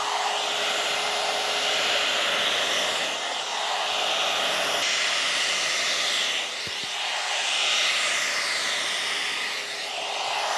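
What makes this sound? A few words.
hair dryer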